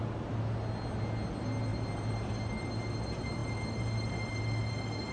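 E231-series electric train pulling away from a standstill: its VVVF traction inverter whines with several steady high tones that come in about half a second in and grow louder, over a steady low hum. The pitch stays level here, before the sudden drop that gives this inverter its nickname, the "falling inverter".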